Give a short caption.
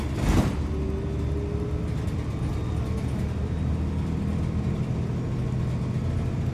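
City transit bus's engine and drivetrain heard from inside the passenger cabin while riding.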